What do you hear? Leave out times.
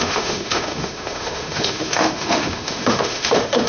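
Irregular light rustling and clicking from a ribbon bow being worked into an artificial pine garland strung with ornaments.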